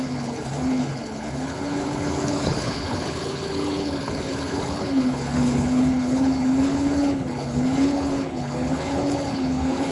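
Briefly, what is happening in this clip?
Liebherr PR 746 crawler dozer's diesel engine running under working load, its pitch dipping and recovering several times.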